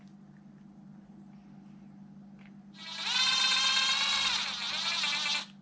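Cordless drill-driver running for about two and a half seconds from about three seconds in: a steady high whine, driving a screw into the plastic of an RC car chassis. Before it, only faint handling noise over a low hum.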